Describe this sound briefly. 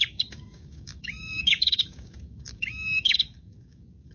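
A prenjak songbird singing vigorously.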